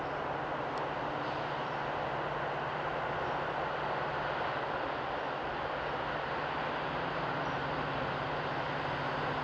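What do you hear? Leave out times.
A Metra commuter train passing close by. For a little over half the time the lead diesel locomotive's engine drones steadily.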